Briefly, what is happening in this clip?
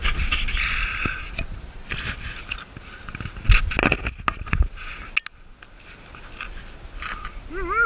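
Dog sled running over a snow trail, its runners scraping and the frame knocking.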